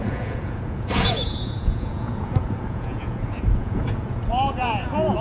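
Players shouting calls to one another on an open soccer field over a steady background of field noise. A short sharp sound with a brief high tone comes about a second in, and a run of loud shouts comes near the end.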